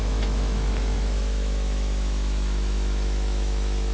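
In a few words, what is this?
electrical hum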